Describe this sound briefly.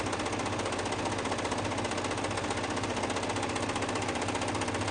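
Singer 8280 household sewing machine running at a steady speed, sewing a dense decorative pattern stitch at a very short stitch length.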